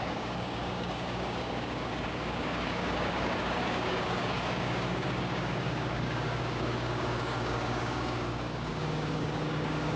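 Diesel engines of parked semi trucks idling, a steady low drone. It grows a little louder about two and a half seconds in, and the pitch of the hum shifts around six and a half and again eight and a half seconds in.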